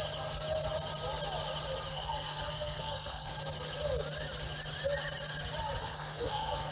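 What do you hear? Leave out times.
Steady, unbroken high-pitched night insect chorus, with many short, lower gliding calls scattered through it.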